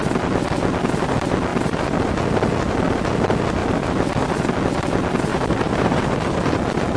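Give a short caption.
Category 4 hurricane wind buffeting the microphone.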